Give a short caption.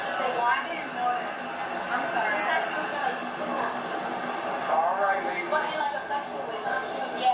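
Several people talking at once, muffled and indistinct, over a steady mechanical background hum.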